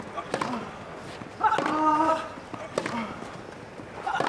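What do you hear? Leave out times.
Tennis rally on grass.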